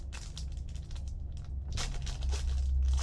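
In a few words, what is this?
card pack wrapper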